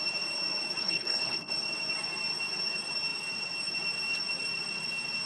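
Steady, shrill insect drone, typical of cicadas, holding one high pitch without a break over a constant hiss of outdoor background noise.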